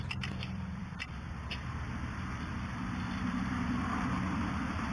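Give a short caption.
Homemade three-cylinder, two-plate eccentric compressed-air engine running steadily under load, pulling a trailer of about 525 pounds.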